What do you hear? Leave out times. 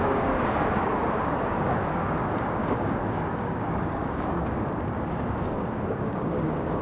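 Busy road traffic: a steady wash of passing vehicles.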